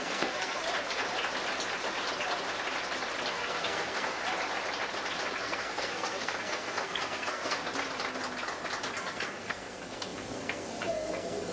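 Audience applauding: a dense patter of clapping that thins out about ten seconds in.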